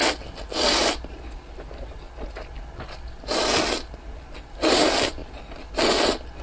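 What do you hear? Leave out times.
Close-up slurping of instant noodles sucked into the mouth from chopsticks.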